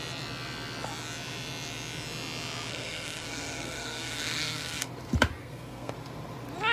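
Electric pet clippers buzz steadily while shaving fur on a cat's foreleg, then switch off about five seconds in, followed by a sharp click. Near the end the cat gives one long, loud meow that falls slightly in pitch.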